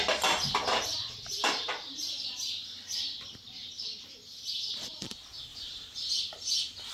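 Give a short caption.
A flock of small birds chirping continuously.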